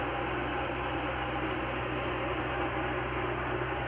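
S Kumar thresher running steadily while threshing pigeon pea plants fed in by hand: a continuous mechanical din with a steady low engine hum.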